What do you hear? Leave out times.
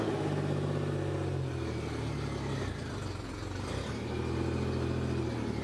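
Triumph Rocket III's 2.3-litre inline three-cylinder engine. It cranks on the starter, catches, and idles with several blips of the throttle that rise and fall in pitch.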